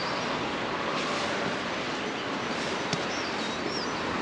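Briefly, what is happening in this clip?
Steady rush of water running down the stone steps into a reservoir's bellmouth overflow shaft.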